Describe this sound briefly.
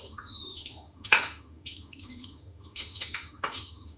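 A knife cutting coconut into small pieces over a plate: irregular clicks and light knocks as the blade bites and the pieces drop onto the plate.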